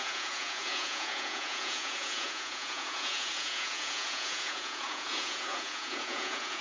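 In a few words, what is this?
water spray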